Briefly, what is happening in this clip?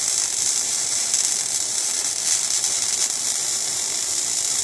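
MAG (gas metal arc) welding arc burning continuously while laying a fillet weld, a steady crackle with spatter.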